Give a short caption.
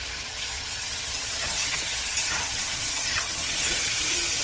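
Pieces of ridge gourd and potato sizzling steadily as they fry in hot oil in a wok, with a few sharp clicks of a spatula stirring against the pan.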